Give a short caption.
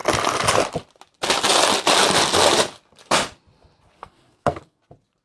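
Clear plastic bags of Lego pieces crinkling as they are handled, in several rustling bursts.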